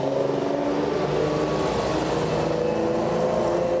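Car engine running at high revs, its note climbing slowly and steadily.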